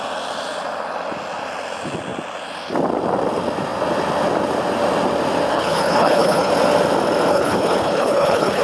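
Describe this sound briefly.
Fendt 936 Vario tractor's six-cylinder diesel engine working under load as it pulls an eight-furrow reversible plough past.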